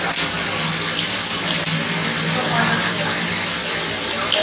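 Potato patties shallow-frying in ghee on a nonstick tawa over a low flame: a soft, steady sizzle with a few small pops.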